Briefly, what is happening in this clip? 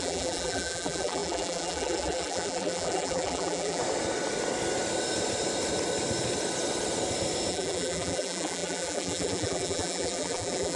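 Vacuum running steadily while carpet is cleaned: an even rushing hiss with a faint, constant high whine from the motor.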